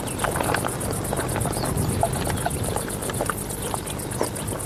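Wood fire of kindling splinters crackling as it catches, with scattered small pops and snaps over a low steady rumble.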